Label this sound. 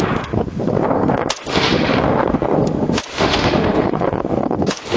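rifle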